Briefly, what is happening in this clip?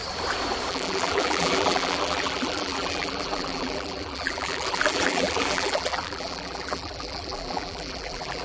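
Ocean waves breaking and washing up a beach.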